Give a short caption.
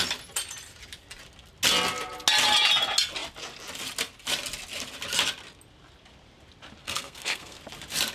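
Window glass being smashed out of an old window frame with a long-handled pick: repeated blows, panes breaking and shards crashing down.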